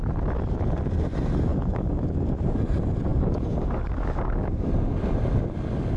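Wind buffeting the microphone: a loud, steady rumble of wind noise, heaviest in the low end.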